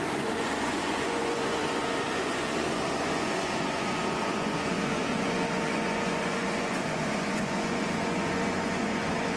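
Engines of on-track maintenance machines running steadily as they travel slowly along the rails, with a steady whine over the engine noise.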